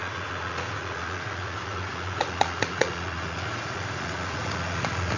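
A few light taps, about two and a half to three seconds in, as flour is shaken out of an upturned plastic measuring cup into a mixing bowl, over a steady low hum.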